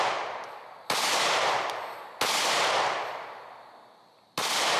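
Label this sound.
pistol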